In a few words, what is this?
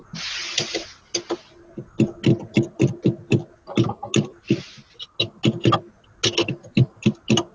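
keyboard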